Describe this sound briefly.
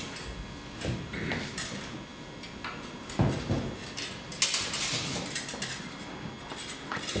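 Steel rapier and dagger blades clashing in several sharp clinks and scrapes.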